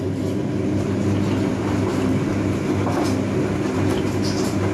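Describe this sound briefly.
Fagor front-loading washing machine running a rinse cycle, its drum turning with water and laundry over a steady motor hum. Scattered light clicks.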